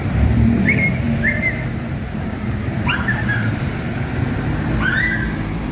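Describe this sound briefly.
Low, steady street-traffic rumble of idling and passing cars.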